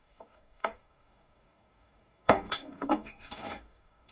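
Dishes and cutlery clinking and clattering: a couple of light clicks, then a loud burst of knocks and clinks about two and a half seconds in.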